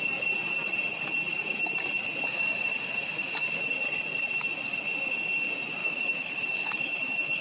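Insects droning steadily at one high pitch, with a few faint clicks about halfway through.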